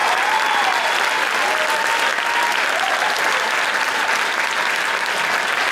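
Theatre audience applauding steadily: dense, even clapping with a few faint voices rising and falling in the crowd.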